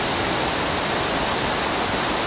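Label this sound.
river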